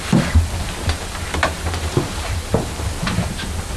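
Footsteps on old wooden floorboards, short knocks about two a second at a walking pace, over a low rumble.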